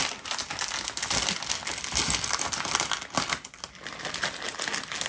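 Plastic chocolate-bar wrappers crinkling and rustling as a stack of bars is handled and pressed in among clothes in a packed suitcase, in an irregular run of small crackles.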